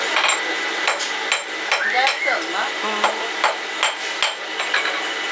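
Blacksmith's hand hammer striking metal on an anvil: about a dozen sharp, irregularly spaced blows that stop about four and a half seconds in, over a steady background hum.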